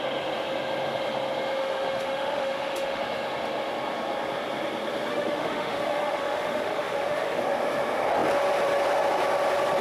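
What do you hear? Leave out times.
Brush TM2141C traction motors of a Class 321 electric multiple unit whining under power, heard from inside the carriage over the rail running noise.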